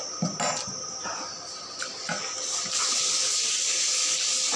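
Close-up mouth sounds of eating a boiled egg: a few sharp smacks in the first second and another a little after two seconds in. About three seconds in, a steady hiss sets in.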